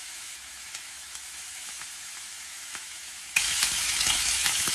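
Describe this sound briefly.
Bacon frying in a non-stick pan.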